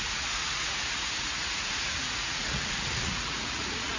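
Heavy rain pouring down: a steady, dense hiss with a low rumble underneath.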